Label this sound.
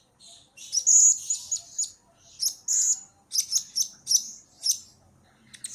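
hanging parrot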